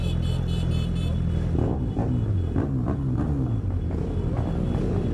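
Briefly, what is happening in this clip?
BMW S1000RR inline-four engine running under way with the exhaust end can removed. The revs rise and fall repeatedly as the rider accelerates and shifts.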